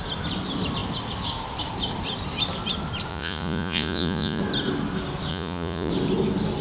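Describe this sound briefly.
Small birds chirping over and over, with short high chirps all through.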